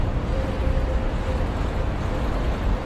Kanaalweg Tunnel Underneath 17/04/2019 @ 9.52Am. A repaired file, less clipping from the wind. A fine art masters project on spatial interaction. recorded under the tunnel/underpass on kanaalweg on my journey to and from my studio. Recorded just after rush hour.
Overste den Oudenlaan, Utrecht, Netherlands, 17 April 2019, 09:52